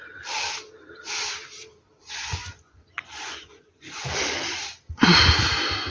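Broom sweeping paving stones: rough swishing strokes about once a second, the last two longer and louder.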